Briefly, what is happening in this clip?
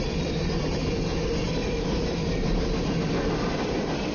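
Freight train cars rolling past close by: a steady loud rumble of steel wheels on the rails, with faint high wheel squeals here and there.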